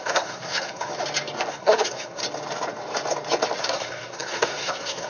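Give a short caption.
Nylon fabric of a BCA Float avalanche airbag pack rustling and crinkling as the deflated airbag is folded and stuffed back into its compartment, with irregular scuffs and handling noise.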